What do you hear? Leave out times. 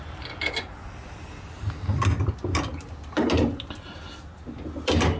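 Irregular metallic clinks and knocks of steel hitch pins, clips, chain and lift arms being handled and fitted on a garden tractor's three-point hitch.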